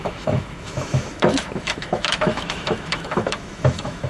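Irregular clicks, taps and rustles of handling, as blankets are shifted about inside a plastic pet carrier.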